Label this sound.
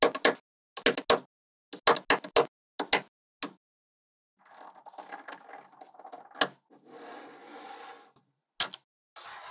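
magnetic balls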